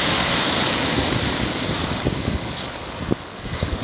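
Waves breaking on a pebble beach and the backwash rattling through the small stones: a steady rushing hiss, strongest at first and easing off, with a few brief low thumps in the second half.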